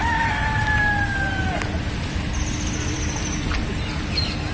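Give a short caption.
A rooster crowing.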